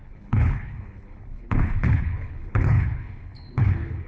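A basketball bouncing on a gym floor, four bounces about a second apart, each echoing in the large gym. A brief high squeak comes just before the last bounce.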